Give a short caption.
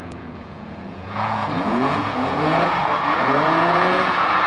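BMW coupe engine revved hard in short bursts, rising and dropping again and again as the car slides.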